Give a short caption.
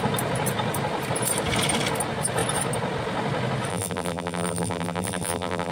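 A steady background hum, with scattered short clicks and jingles of glass bangles knocking together as hands handle fabric strips.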